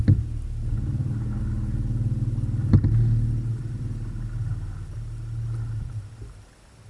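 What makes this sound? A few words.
trolling motor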